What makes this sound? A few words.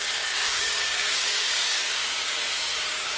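hair styler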